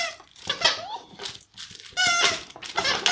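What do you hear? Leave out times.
A dog's squeaky plush toy squeaking rapidly over and over as a small dog bites and shakes it, in long runs with a few short pauses.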